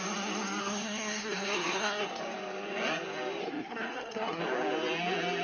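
Motocross motorcycle engines revving, their pitch rising and falling as the bikes race over the dirt track. The sound is thin and bass-less, heard as old camcorder audio replayed through a TV speaker.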